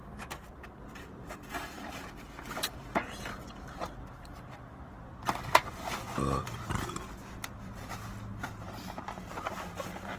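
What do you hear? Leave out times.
Scattered clicks, crinkles and rustles of takeout food packaging being handled.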